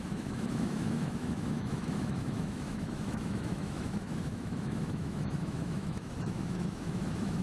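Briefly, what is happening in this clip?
KTM Super Duke V-twin motorcycle engine running at a steady cruising speed, mixed with constant wind rush on the helmet-mounted microphone.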